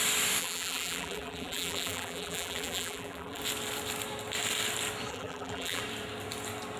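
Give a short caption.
Small seed beads rattling and clicking in a dish as fingers and a needle pick through them.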